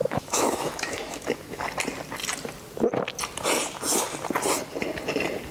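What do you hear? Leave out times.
Close-miked eating: chewing and mouth noises as food is shoveled in, with chopsticks scraping and clicking against a stainless steel bowl, in a dense irregular run of small clicks and rustles.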